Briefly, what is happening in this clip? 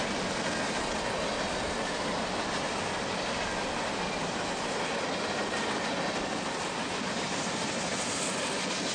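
Mixed manifest freight train passing close by, its cars' steel wheels rolling and clacking along the rails in a loud, steady din.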